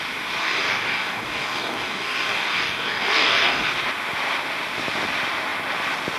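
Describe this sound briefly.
A few faint taps.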